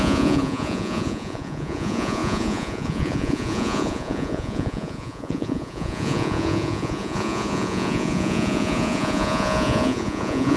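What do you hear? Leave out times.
Motorcycle engine accelerating through the gears. Its pitch climbs, falls back at each shift and climbs again.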